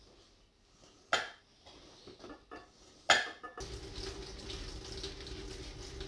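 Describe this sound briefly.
Kitchen tap running into a stainless-steel sink as the juicer's plastic funnel and metal parts are rinsed under it.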